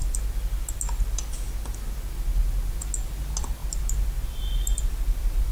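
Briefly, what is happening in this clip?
Computer mouse clicking in scattered small groups of sharp clicks, over a steady low hum.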